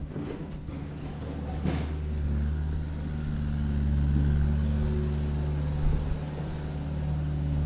Biella BI, Italia - Biella Piazzo 1
short walk from my studio to piazza cisterna, then piazza cucco, back to piazza cisterna and back to the studio. Zoomq3hd